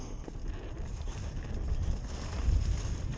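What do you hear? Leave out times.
Wind buffeting the action camera's microphone as a downhill mountain bike rides fast down a leaf-covered dirt trail, with the bike rattling and knocking over bumps.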